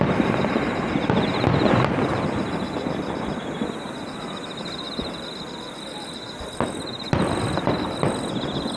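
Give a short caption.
Aerial firework shells bursting one after another: sharp bangs over a continuous rumble and crackle.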